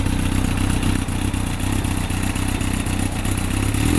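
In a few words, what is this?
motorcycle engine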